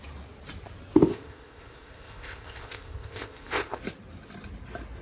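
Scattered knocks and light clatter of kitchen food-preparation handling, with a sharper knock about a second in and another near four seconds.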